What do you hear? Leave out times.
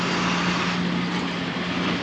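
A box truck's engine idling close by with a steady hum.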